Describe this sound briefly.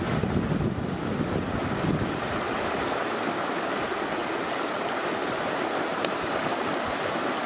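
Steady rush of a flowing river over rocks.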